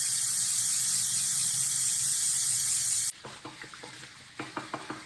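Aerosol air filter oil spraying onto a foam dirt-bike air filter in a steady hiss that cuts off suddenly about three seconds in. Then rubber-gloved hands squeeze and massage the oily foam, making quieter, irregular wet squishing clicks.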